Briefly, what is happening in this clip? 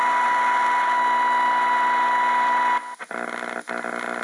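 An AM radio's speaker gives off loud static while the dial is turned between stations: a steady high whine over harsh buzzing.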